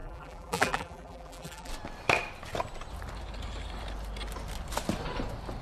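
Metal spit rods and prongs clinking and knocking, about four sharp strikes spread apart, as roasted chickens are worked off the skewers onto a foil-covered table.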